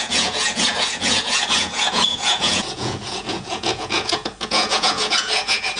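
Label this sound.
metal file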